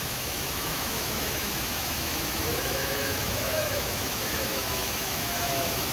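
Steady rushing water in the boat ride's flume, with faint distant voices in the background.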